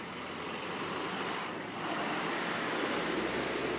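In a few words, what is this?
vehicle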